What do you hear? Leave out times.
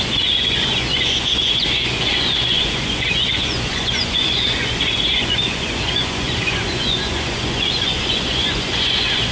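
A chorus of many wild birds chirping and calling at once, a dense run of short high notes and whistles that never stops, over a low steady background hum of open bush.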